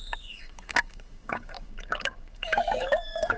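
Dolphins whistling and clicking underwater: several gliding, arching whistles and a wavering one near the end, among sharp clicks, over a steady low rush of water.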